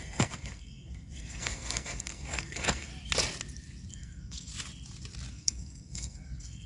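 Dry leaf litter and twigs rustling and crackling underfoot as someone scrambles through forest undergrowth, with scattered sharp snaps.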